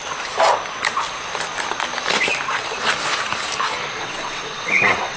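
Cardboard lens box being opened by hand: the paper seal tearing and the flaps and inner tabs rustling and snapping, with a sharp click about two and a half seconds in. A steady high insect drone runs underneath.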